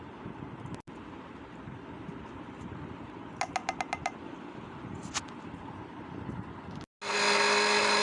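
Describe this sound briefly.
Electric mixer grinder grinding sliced onion and green chilli into a paste.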